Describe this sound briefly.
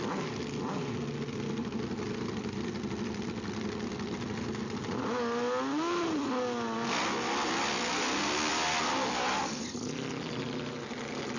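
Turbocharged drag bike engines running at a rough idle.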